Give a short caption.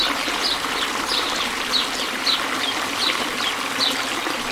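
Steady trickling and flowing of a small stream.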